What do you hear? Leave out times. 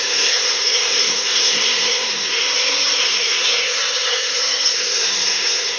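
Dyson vacuum cleaner running: a steady motor whine over rushing air hiss.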